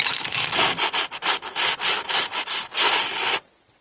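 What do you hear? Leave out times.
A run of short, quick scratching strokes, like a pencil sketching on paper.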